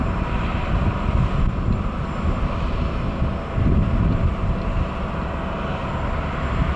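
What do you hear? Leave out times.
Boeing 767-300ER with General Electric CF6 engines running, giving a steady jet whine over a low rumble that swells and fades, as the aircraft is pushed back by a tug.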